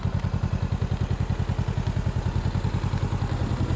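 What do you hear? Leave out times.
Honda CBR400R's parallel-twin engine through a BMS-R aftermarket silencer.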